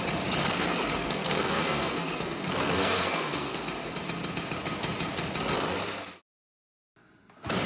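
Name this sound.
scooter engine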